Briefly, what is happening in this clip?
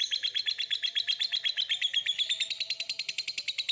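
Lovebird ngekek.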